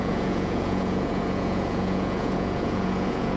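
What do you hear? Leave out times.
TroyBilt riding lawn mower's engine running steadily while mowing, with the blades engaged and cutting grass.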